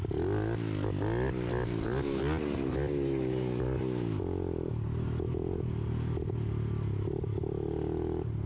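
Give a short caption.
Honda CRF50 pit bike's small four-stroke single-cylinder engine running while riding.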